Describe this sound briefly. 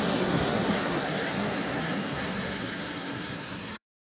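Waves breaking and washing up a sandy beach, a steady rushing surf sound. It eases slightly.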